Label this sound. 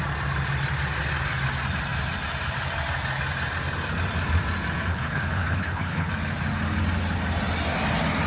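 diesel engine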